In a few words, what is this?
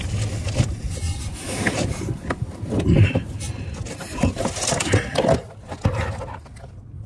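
handling noise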